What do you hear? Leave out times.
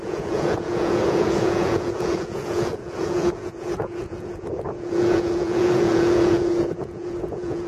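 Boeing 747-400 airliner on final approach, its four turbofan engines giving a steady tone over a rumbling jet noise. Gusty wind buffets the microphone in irregular surges.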